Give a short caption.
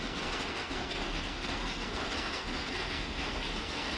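A 7 train of R188 subway cars pulling out of an elevated station.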